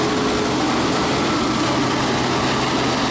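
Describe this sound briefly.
Case IH 2166 Axial-Flow combine harvesting corn at close range: its diesel engine and threshing machinery run steadily and loudly, a dense mechanical din with a steady low hum and a higher steady whine in it.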